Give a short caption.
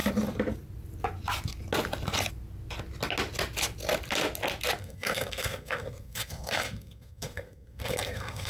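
Plastic bag of a die-cut paper sticker pack crinkling and tearing as it is opened by hand, in irregular rustles and rips.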